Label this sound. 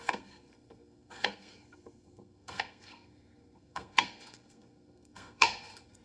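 knife chopping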